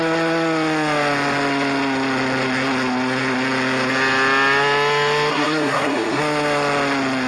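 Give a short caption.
Honda NSR mini bike's two-stroke engine running hard on track, its pitch rising and falling over and over as the rider opens and closes the throttle.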